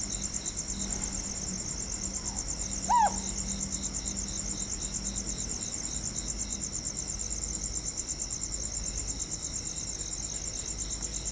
Soundscapes > Nature
Chim Đêm - Night Birds 2025.12.08 21:22
Night and 2 birds (1 bird very close in bannana tree about 1 meter and other bird far). Record use Zoom H4n Pro 2025.12.08 21:22
nature, night